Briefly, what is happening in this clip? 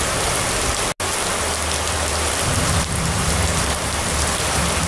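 Steady rain falling on a wet paved street and roofs, an even hiss, with a low rumble that comes and goes underneath.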